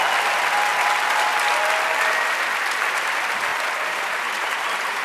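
Large theatre audience applauding, a standing ovation that slowly fades.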